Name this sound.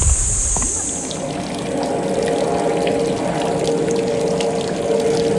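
water spout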